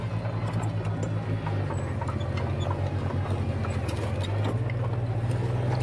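Diesel engine of heavy earthmoving machinery running steadily, its pitch shifting slightly a couple of times, with scattered metallic clanks and clicks over it.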